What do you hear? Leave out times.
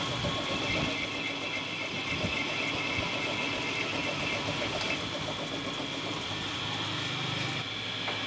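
Metal lathe running with its chuck spinning, turning a Honda CD front fork part against the cutting tool: a steady machine hum with several fixed tones.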